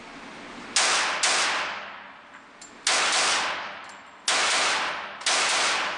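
Sig P220 .45 ACP pistol fired five times in an indoor range, a quick pair and then three single shots about a second or more apart, each shot ringing out in a long reverberant tail.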